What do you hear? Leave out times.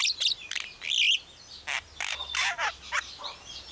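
Javan myna (jalak kebo) singing a fast, varied stream of short chirps, whistles, pitch glides and harsh squawks, with brief lulls between bursts.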